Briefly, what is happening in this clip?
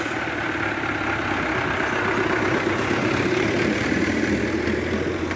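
Fiat 640 tractor's diesel engine running steadily as the tractor drives past.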